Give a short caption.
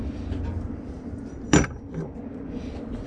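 Cast aluminium ingots knocking against each other and the wooden workbench as they are handled and lined up.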